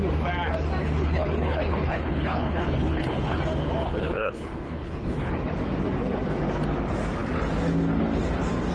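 Steady low mechanical hum of a detachable gondola lift's terminal machinery as a set of three cabins leaves the station. The hum cuts off about four and a half seconds in, leaving a lower background. Voices and a laugh can be heard over it.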